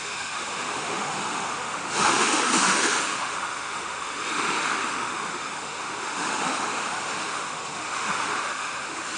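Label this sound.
ocean waves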